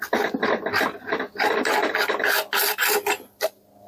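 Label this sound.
plastic threads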